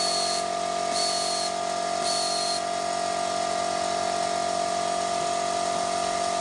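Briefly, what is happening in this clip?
A reed-cutting CNC machine's spindle runs steadily.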